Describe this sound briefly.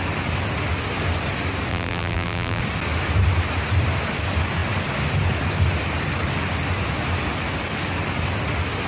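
Muddy floodwater from a flash flood rushing in a torrent, a steady, even roar of water.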